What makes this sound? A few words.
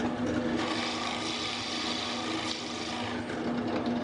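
power tools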